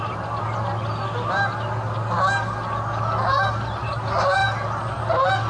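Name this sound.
bird flock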